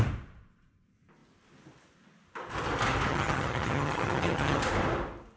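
A hammer striking a nail twice, about a third of a second apart, ending a quick, even run of blows. After a pause, a steady rushing noise starts suddenly and lasts about three seconds.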